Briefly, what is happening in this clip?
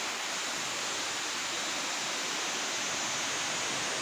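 Borewell drilling rig blowing compressed air through the hole.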